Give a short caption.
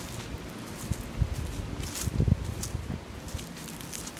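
Footsteps on grass over a quiet outdoor background.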